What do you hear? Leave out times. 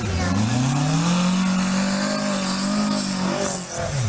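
VW Beetle's air-cooled flat-four engine revving hard under load on a muddy climb.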